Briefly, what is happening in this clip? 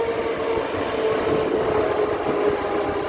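ČD Cargo class 363 electric locomotive passing with a train of open freight wagons.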